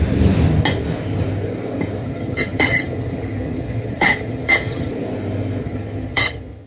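Metal spoon spreading sauce over pizza dough on a metal pan, faint scraping broken by about six light clinks of the spoon. The sound cuts off to silence near the end.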